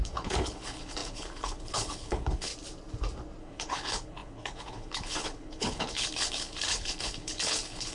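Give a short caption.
Trading-card packaging being opened by hand: clear plastic wrap crinkling, with irregular clicks and knocks from a cardboard box and cards being handled on a tabletop.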